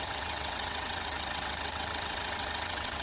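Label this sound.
diesel engine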